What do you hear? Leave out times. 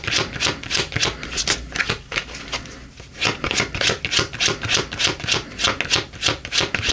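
A tarot deck being shuffled by hand.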